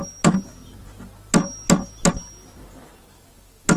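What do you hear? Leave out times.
Claw hammer striking wood on a homemade wooden beehive box, in three runs of sharp blows. The last run is a quick, even series of about ten strikes. A faint metallic ring follows the blows.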